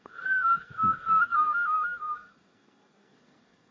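A boy's mouth whistle: one whistled note, about two seconds long, that wavers in quick small steps and drifts slightly lower, then stops. It is his demonstration of the "whistle and make an L" trick, shaped by saying "two" and then "L" while blowing.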